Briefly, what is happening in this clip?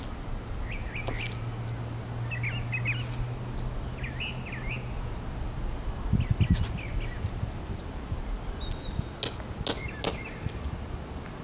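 Hammer striking a nail into an old DJI Phantom 1 LiPo battery pack, a run of sharp strikes.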